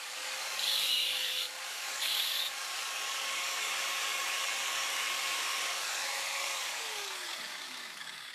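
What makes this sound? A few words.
angle grinder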